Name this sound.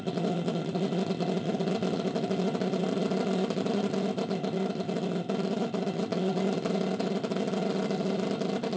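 pulse jet engine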